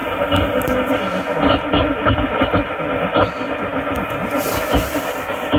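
Car radio tuned to 1377 kHz on the AM (medium-wave) band, playing a weak, distant signal buried in static hiss, with scattered crackles and clicks.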